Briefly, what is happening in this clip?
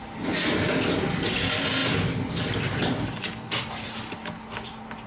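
Tweezers and small phone parts of a Xiaomi Redmi 6A clicking and tapping as they are handled and fitted back together, with a couple of longer stretches of rubbing and scraping.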